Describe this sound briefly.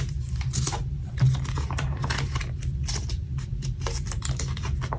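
Clear plastic binder sleeves and plastic card holders crinkling and clicking as photocards are handled and slid into the pockets, in quick irregular ticks and rustles over a low steady hum.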